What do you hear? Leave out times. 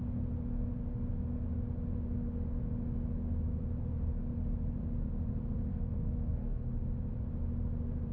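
Mercedes Actros truck driving at a steady speed: a constant low engine drone mixed with road and tyre noise, its hum holding a near-steady pitch.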